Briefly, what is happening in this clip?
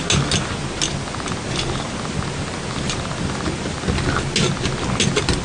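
Plastic parts of a Master Grade Rezel model kit clicking and tapping as they are handled and fitted by hand.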